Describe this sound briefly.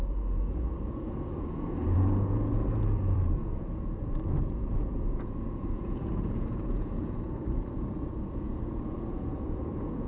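Car driving, heard from inside the cabin.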